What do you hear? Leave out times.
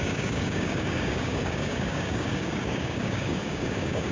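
Marinated chicken pieces sizzling on a hot, unoiled grill pan over a gas burner, a steady hiss that swells a little as more pieces are laid in, with a few faint clicks.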